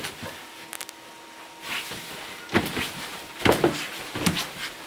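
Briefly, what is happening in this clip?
A bed taking irregular thumps, with rustling, as a body tosses and kicks on it.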